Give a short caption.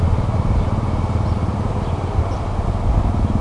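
Distant Class 197 diesel multiple unit running along the line with a low, steady engine rumble.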